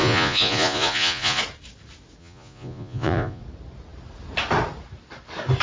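Tarot cards being shuffled by hand: a quick run of snapping flicks, about six or seven a second, that stops after a second and a half, followed by a few single card snaps or taps.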